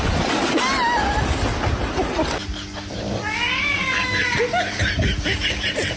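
Waves splash on a rocky shore, with one short wavering call about half a second in. After a cut, a house cat yowls: a drawn-out, rising-then-falling caterwaul followed by shorter cries, given as a dog climbs on top of it.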